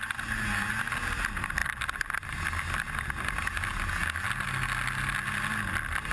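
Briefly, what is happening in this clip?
Snowmobile engine running under load, its pitch repeatedly rising and falling as the throttle is worked, with a steady rattle of unknown cause over it.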